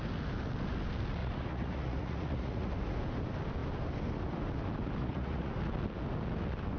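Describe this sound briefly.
Loud, steady rush of wind over the microphone of a camera carried by a wingsuit flyer in high-speed flight.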